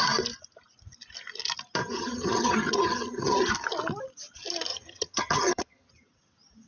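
Steel ladle stirring rice and milk in an aluminium pot: liquid sloshing, with a few sharp clinks of the ladle against the pot, then quiet for the last second or so.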